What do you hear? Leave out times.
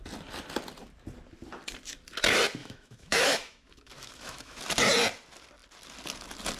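Packing material being handled and fastened.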